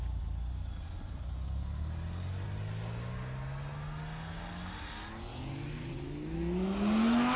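A Porsche 911 Turbo accelerates away, its engine note rising in one long climb and fading. Then a Lamborghini Gallardo Spyder's V10 revs up hard as it drives close by, rising steeply in pitch and getting loud near the end.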